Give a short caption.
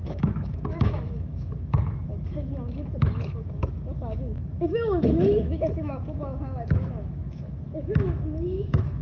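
A basketball being dribbled on asphalt.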